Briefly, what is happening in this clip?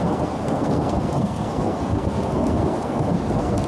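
Steady rain falling.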